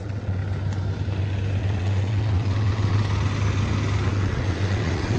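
Road traffic: a passing vehicle's engine and tyre noise swelling over the second half, over a steady low rumble.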